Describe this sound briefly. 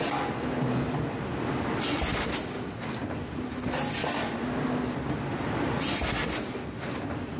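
PET bottle stretch blow-moulding machine running through its cycle.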